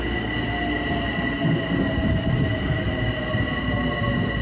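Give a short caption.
Metro-North commuter train running past a station platform.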